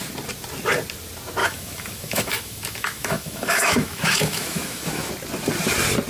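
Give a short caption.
A small knife slitting the packing tape along the seam of a corrugated cardboard shipping box: irregular scratching and scraping of the blade on tape and cardboard, with taps and rustles as the box is handled.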